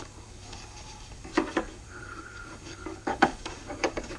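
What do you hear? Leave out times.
Hard plastic vacuum cleaner housing being handled on a workbench: a scatter of knocks and clatters with some rubbing and scraping between them.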